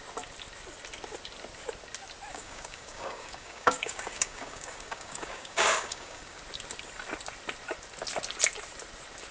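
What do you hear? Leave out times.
Young puppies suckling from their mother, with many quick, faint wet smacks and clicks.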